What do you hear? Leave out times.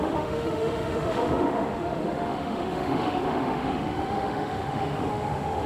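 SMRT C151C metro train pulling out of the station past the platform.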